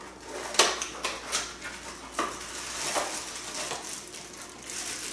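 Packaging being handled while a power adapter is unpacked from its box: plastic wrapping and paper rustling and crinkling, with irregular sharp clicks and taps.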